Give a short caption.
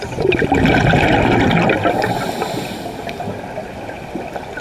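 Scuba diver's exhaled bubbles from the regulator, heard underwater.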